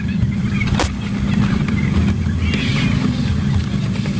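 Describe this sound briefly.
Steady low rumble of vehicle engines.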